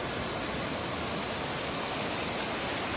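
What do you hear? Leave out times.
Ocean surf breaking and washing in over shallow water on a sandy beach.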